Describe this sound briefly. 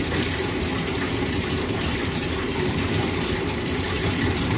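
Bathtub tap running steadily, water pouring into a tub that is beginning to fill.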